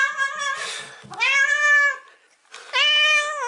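Black-and-white cat meowing three times in long, drawn-out meows; the third wavers up and down in pitch near its end.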